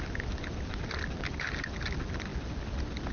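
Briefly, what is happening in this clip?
Wind rushing over the microphone of a keychain camera riding under the wing of a flying RC glider, a steady low rumble. Scattered light clicks and crackles run through it.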